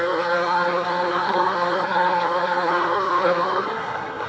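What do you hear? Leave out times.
ATV engine held at high revs in a burnout, rear wheels spinning on grass.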